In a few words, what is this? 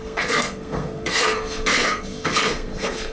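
scraping tool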